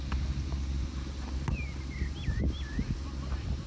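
Outdoor ambience with a steady low wind rumble on the microphone. A sharp click comes a little before halfway, followed by a bird whistling a few swooping notes and a low thump.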